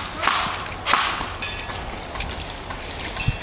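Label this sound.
airsoft gun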